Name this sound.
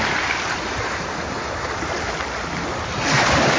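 ocean waves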